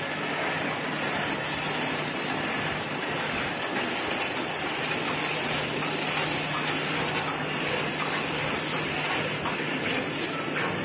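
Toilet-roll conveying and film-wrapping machine running: a steady mechanical din over a constant low hum, with a few short hissy bursts in the second half.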